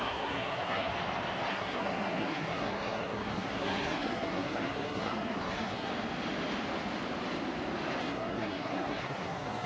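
Airbus A380-861 on final approach with gear down, its four Engine Alliance GP7200 turbofans running at approach power: a steady, even jet noise.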